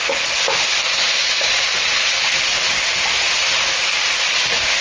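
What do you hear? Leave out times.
Diced chicken and vegetables sizzling in a hot oiled wok as they are stir-fried with a wooden spatula, with a few light clicks and scrapes of the spatula against the wok.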